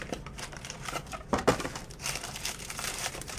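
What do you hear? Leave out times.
Foil wrapper of a trading-card pack crinkling and tearing as it is pulled open by hand, a quick irregular run of crackles.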